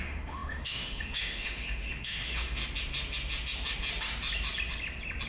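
Budgerigars chirping and chattering in quick, sharp high calls, with a few louder chirps about one and two seconds in.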